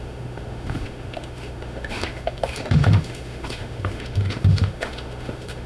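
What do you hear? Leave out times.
A husky eating minced meat from a bowl on the floor.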